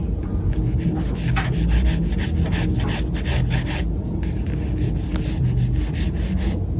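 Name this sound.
pencil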